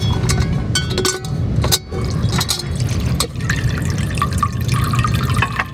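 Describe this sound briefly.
Water running from a camping water jug's spigot into a stainless steel pot, with sharp clinks and knocks of the stainless cookware being handled. A steady low rumble runs underneath.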